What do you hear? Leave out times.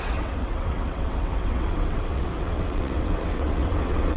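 A motor vehicle running close by with a loud, steady low rumble.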